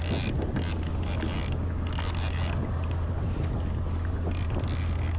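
Wind buffeting the microphone in a steady low rumble on a kayak at sea, with short hissing bursts of water splashing and lapping against the hull.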